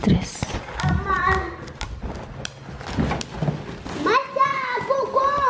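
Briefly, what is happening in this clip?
Bubble wrap being popped by hand: many sharp little pops at irregular intervals, mixed with the crinkle of plastic packaging. Children's voices break in now and then.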